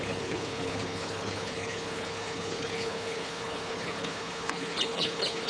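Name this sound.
alligator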